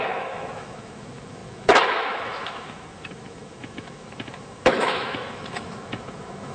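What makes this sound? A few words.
clang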